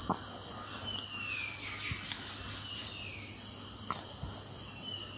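Steady high-pitched insect chorus, with a short falling chirp repeating about once a second and two small clicks near the start.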